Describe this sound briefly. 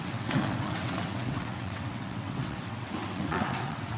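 Footsteps and small knocks of people walking across a backstage floor, over a steady background hiss of room noise.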